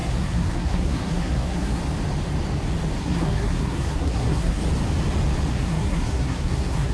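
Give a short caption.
Long freight train of open-top coal wagons rolling past, a loud, steady rumble and rush of noise with no distinct clicks or rhythm.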